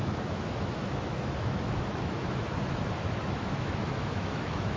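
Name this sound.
river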